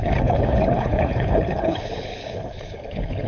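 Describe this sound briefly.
Underwater, muffled through a camera housing.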